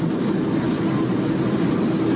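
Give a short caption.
Modified BMW 135i's turbocharged straight-six held at high revs at about 285 km/h, heard from inside the cabin: a steady engine note under loud wind and road noise, with no change in pitch.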